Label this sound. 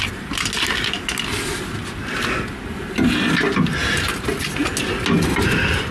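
metal tools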